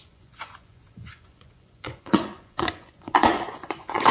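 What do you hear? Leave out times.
Soft modelling clay being squeezed, pulled apart and torn by hand, making irregular sticky crackling, tearing and crunching noises.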